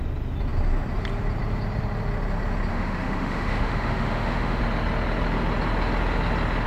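Diesel engine of a loader lorry running steadily, heard from inside the cab as the truck sets off across a gravel yard.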